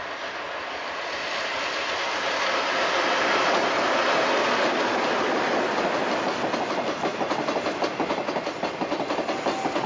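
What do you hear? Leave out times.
A Chichibu Railway Deki electric locomotive passes, hauling a long train of Woki 100 ore hopper wagons.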